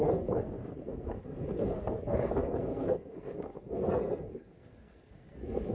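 Wind buffeting the microphone: a loud, uneven low rumble that rises and falls, easing off about four and a half seconds in and building again near the end.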